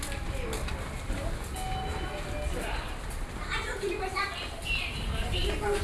Jukui Road, Shanghai - Through the old streets
Through the old streets and communities, Walking through the Street, Traffic Sound, Walking through the market, Walking inside the old neighborhoods, Binaural recording, Zoom H6+ Soundman OKM II